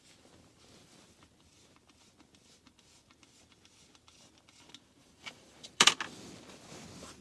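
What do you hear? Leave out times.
Scattered clicks and knocks of metal hand tools against a Headshok fork's telescoping unit as it is worked on by hand.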